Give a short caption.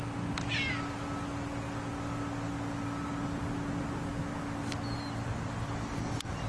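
Steady low drone of the passing lake freighter Algoway's engine, over wind noise.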